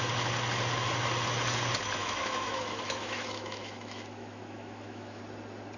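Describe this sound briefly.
Atlas 618 metal lathe running while a high-speed-steel tool bit plunges a snap ring groove inside a stainless steel housing.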